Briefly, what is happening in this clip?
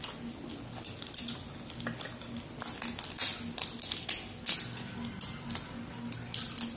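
Close-up eating sounds: fingers breaking apart a whole curried prawn in its shell on a steel plate, along with chewing, giving clusters of sharp wet clicks and crackles.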